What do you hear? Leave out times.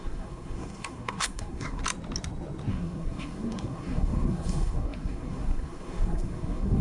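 A single hunting-rifle shot with a short echoing tail.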